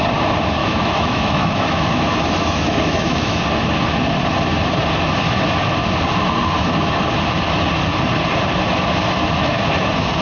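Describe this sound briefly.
Osaka Metro 70 series linear-motor subway car running at speed through a tunnel, heard from inside a motor car: steady running noise of wheels on rail with several steady tones layered in.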